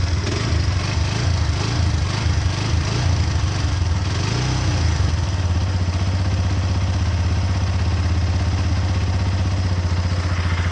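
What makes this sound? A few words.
motorcycle engine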